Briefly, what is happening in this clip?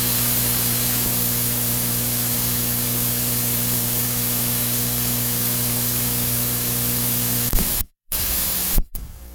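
Cassette tape hiss with a steady low mains hum on the blank tail of the tape.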